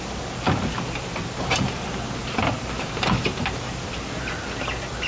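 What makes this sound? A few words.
ladder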